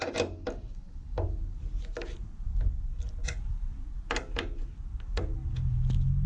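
Plastic motorcycle front body panel being fitted and pressed onto its mounts: a string of about ten sharp plastic clicks and knocks. A low rumble grows louder in the second half.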